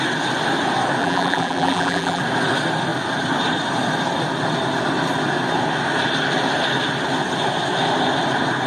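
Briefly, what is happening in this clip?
Single-engine firefighting air tanker running steadily on the ground, its propeller turning.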